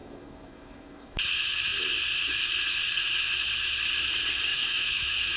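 Steady hissing background noise that changes abruptly in character about one and a half seconds in, with no clear animal sound.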